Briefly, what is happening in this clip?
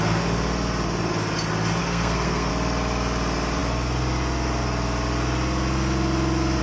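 Ford 3600 tractor's three-cylinder engine running.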